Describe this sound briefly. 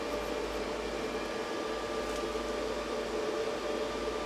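Steady workshop room tone: an even hiss with a constant hum, like a fan or ventilation unit running, with no distinct events.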